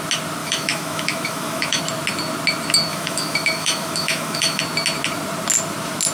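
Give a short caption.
Long false fingernails tapping irregularly on a glass jar and its ridged metal screw lid.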